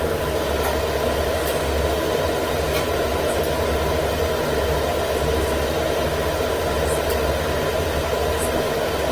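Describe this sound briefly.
Steady whirring hum of a running fan, with a few faint clicks and knocks as a metal rice-cooker pot is handled.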